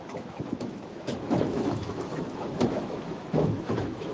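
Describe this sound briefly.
Strong wind buffeting the microphone on a motorboat crossing choppy water, a rough, gusting rumble with water splashing and short sharp cracks of spray.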